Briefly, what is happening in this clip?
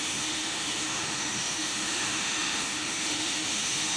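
Trumpf 6050 CNC laser cutting machine cutting steel plate: a steady hiss of the cut with a faint hum from the machine.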